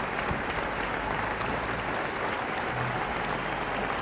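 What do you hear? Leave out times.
Audience applause.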